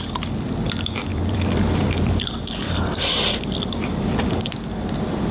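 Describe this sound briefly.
Close-miked chewing of a mouthful of fries in melted cheese sauce.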